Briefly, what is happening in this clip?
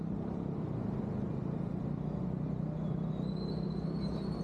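Honda scooter ridden through city traffic: its small engine runs with road and wind noise as a steady low rumble.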